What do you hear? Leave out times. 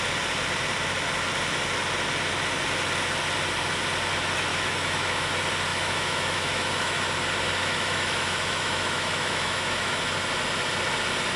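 Heavy vehicle engines running steadily at idle, a constant low hum under an even hiss.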